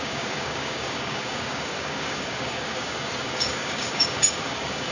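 A few light metallic clinks of a wrench and socket on a V8's cylinder-head bolts, starting about three and a half seconds in, with one sharper click near the end, over a steady background hiss.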